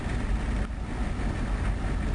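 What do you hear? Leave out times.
Steady road and engine noise of a moving car heard from inside its cabin: a low rumble with an even hiss over it.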